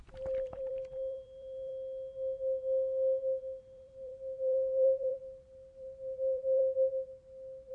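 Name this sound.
tuning fork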